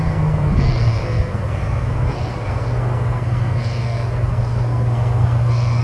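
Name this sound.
hum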